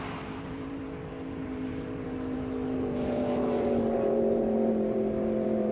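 Jet airliner's engines passing close, a whine of several tones that slowly falls in pitch, growing louder to a peak about four and a half seconds in.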